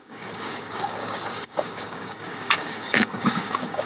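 Light thumps and taps of feet landing while skipping in place, about two or three a second, over faint hiss. One sharper knock about three seconds in is the loudest sound.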